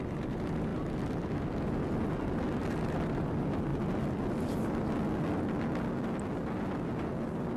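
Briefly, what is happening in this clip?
Atlas V rocket's RD-180 first-stage engine running during ascent, heard as a steady low rumble, about half a minute after liftoff.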